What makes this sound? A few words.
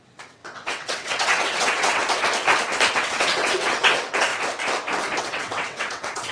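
audience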